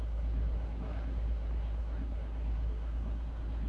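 Room tone: a steady low rumble with a faint, even electrical hum.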